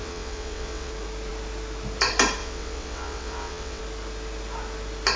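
Computer mouse clicked twice, each click a quick press-and-release pair of ticks, about three seconds apart, over a faint steady hum.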